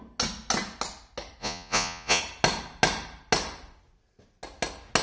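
Hammer tapping the diff lock assembly into place in a Massey Ferguson 165's rear axle housing: a quick run of sharp metal-on-metal strikes, about three a second, then a short pause and a few more near the end.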